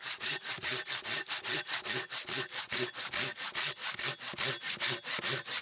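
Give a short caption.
Water poured from a kettle into a pot over a campfire, a soft splashing pour.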